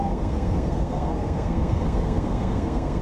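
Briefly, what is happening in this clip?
Aircraft cabin noise in flight: a loud rush of wind and engine noise through an open rear ramp.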